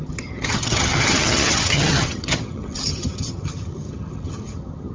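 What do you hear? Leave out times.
Small metal jewelry pieces clinking and jingling as they are handled and sorted through a pile.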